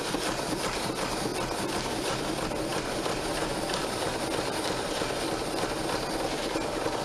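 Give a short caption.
Stationary steam engines and belt-driven overhead line shafting running, a steady dense mechanical clatter and rattle of moving parts.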